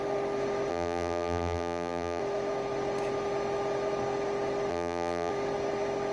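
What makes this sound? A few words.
machine hum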